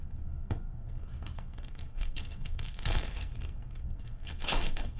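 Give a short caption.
Hockey card pack wrappers being torn open and crinkled by hand, with cards rustled between the tears.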